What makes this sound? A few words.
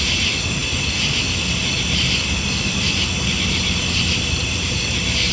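insects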